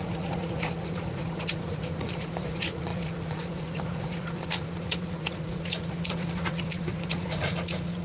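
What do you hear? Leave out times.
Close-up eating sounds of a meal eaten by hand: chewing with frequent small clicks and smacks, and fingers pressing rice and picking at fish on a plate.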